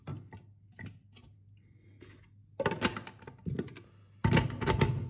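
Plastic parts of a hand-blender chopper attachment knocked and clicked together as the bowl is set down and the lid fitted, with two louder spells of clattering in the second half.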